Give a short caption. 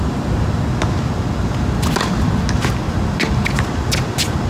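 Tennis rally on a wet hard court: sharp pops of rackets striking the ball.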